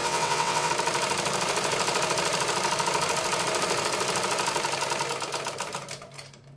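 Usha black sewing machine stitching at speed, a rapid even clatter of the needle mechanism running, that slows and stops about six seconds in.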